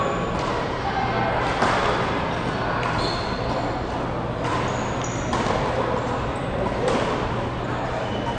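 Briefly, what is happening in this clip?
Badminton rallies in a large sports hall: sharp racket hits on the shuttlecock at irregular intervals.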